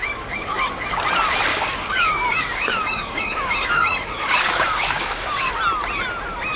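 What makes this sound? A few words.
bird flock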